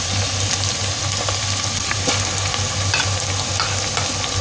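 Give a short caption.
Garlic and grated ginger sizzling steadily in hot oil in a steel pot, stirred with a metal spoon.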